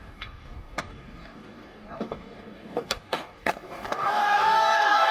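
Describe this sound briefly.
Skateboard wheels rolling on concrete.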